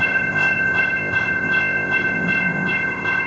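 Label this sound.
crossing bell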